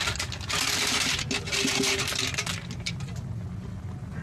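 Rapid clicks and clatter with rustling, thinning out and stopping about three and a half seconds in, over a steady low hum.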